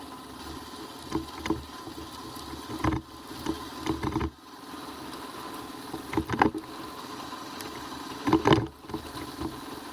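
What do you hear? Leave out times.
Royal Enfield Himalayan's single-cylinder engine running steadily while the motorcycle rides on a dirt road. A handful of sharp knocks cut through it.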